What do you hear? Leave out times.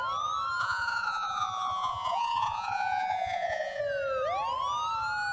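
Ambulance siren on a wail.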